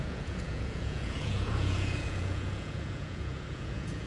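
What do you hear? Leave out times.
Road traffic: vehicle engines running with a steady low rumble, swelling louder as vehicles pass.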